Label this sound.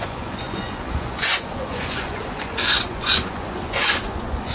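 trowel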